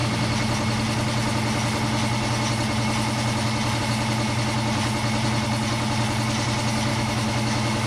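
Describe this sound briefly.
A machine running steadily with a constant, unchanging hum.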